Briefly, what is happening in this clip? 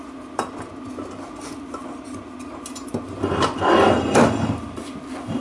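Metal parts of a rear differential being handled on a workbench: scattered clinks and knocks of steel against the cast housing.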